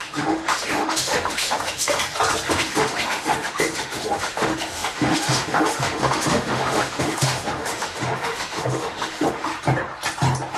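Bathwater sloshing and splashing around a cat sitting in a filled tub, an irregular wet noise without pauses.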